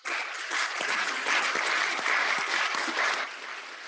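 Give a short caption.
Congregation applauding.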